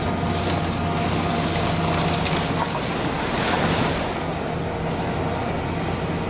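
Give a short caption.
Hydraulic excavator's diesel engine running steadily while its bucket breaks up a wood-frame house, with repeated cracking and crunching of splintering timber and falling debris.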